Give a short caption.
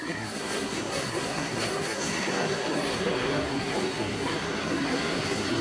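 Freight train cars rolling past at speed close by, a steady loud rush of steel wheels on rail. The noise dips briefly a few times as the gaps between cars go by.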